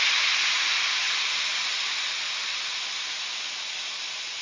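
Air hissing out of a small ride-on mower tire through its valve stem while the leaking valve is being changed, the tire deflating. It is a loud, steady rush that slowly weakens.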